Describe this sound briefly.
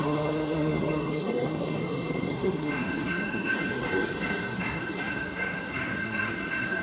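Railroad grade-crossing warning bell ringing steadily while a commuter train approaches the crossing.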